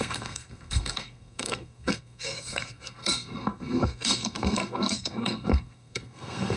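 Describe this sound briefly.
Handling noises: scratchy rustling with scattered sharp clicks.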